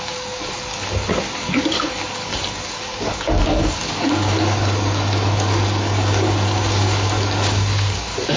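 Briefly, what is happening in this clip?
Butter with garlic and shallot sizzling gently in a stainless steel sauté pan, with a few scattered knocks and clinks.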